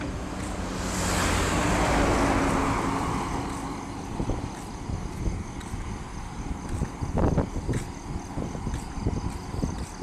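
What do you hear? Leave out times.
A car passing close by on the road.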